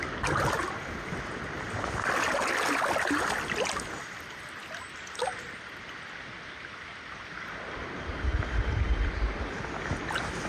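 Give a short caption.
Shallow creek water splashing and sloshing.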